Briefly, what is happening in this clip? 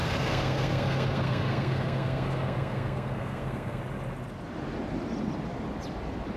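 E956 ALFA-X Shinkansen test train rushing past at high speed.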